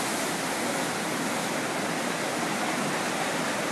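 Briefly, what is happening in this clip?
Steady rush of water from a FlowRider surf simulator, its pumped sheet of water streaming and spraying up the padded ramp.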